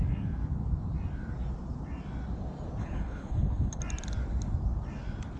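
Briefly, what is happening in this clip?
Crows cawing.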